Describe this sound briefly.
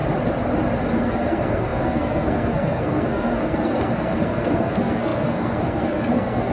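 Steady cabin noise of an airliner at altitude: engine and airflow noise that does not change, with a faint high steady whine.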